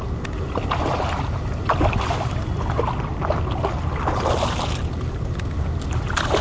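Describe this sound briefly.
Water lapping and splashing against the side of a fishing kayak, with scattered clicks and knocks, over a steady low rumble of wind on the microphone.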